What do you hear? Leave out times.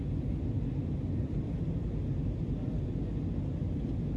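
Steady low rumble of an Airbus A321 in flight, heard inside the passenger cabin: engine and airflow noise, even throughout.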